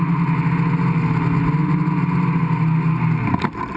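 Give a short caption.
Gaui 500X quadcopter's electric motors and propellers whirring steadily, heard from on board.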